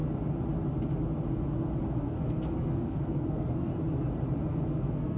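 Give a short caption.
Steady cabin noise of a Boeing 737-700 during descent, heard inside the cabin at a window seat over the wing: the low drone of its CFM56-7B turbofan engines mixed with the rush of air along the fuselage.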